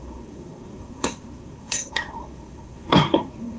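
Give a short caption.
Glass pudding cup and plate handled on a table.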